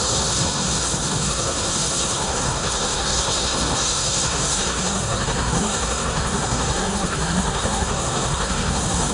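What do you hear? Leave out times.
Bell 222/230 helicopter running on the ground with its twin turboshaft engines and rotor turning: a steady high turbine whine over the low beat of the main rotor.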